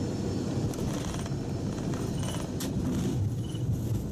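Cockpit noise of an Avro RJ100 at touchdown on the runway: a loud, steady low roar of airflow and its four turbofan engines, with a few brief clicks about a second in and near three seconds in.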